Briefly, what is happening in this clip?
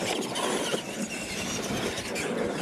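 Radio-controlled monster trucks driving on gravel: their small electric motors whining up and down as the throttle changes, over the steady crunch and hiss of the big tyres on the stones.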